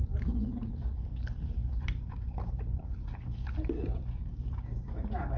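Close-miked chewing and biting as a man pulls grilled lamb off a kebab skewer with his teeth and chews, with wet mouth clicks and smacks over a low steady hum. A sharp click about three and a half seconds in stands out above the rest.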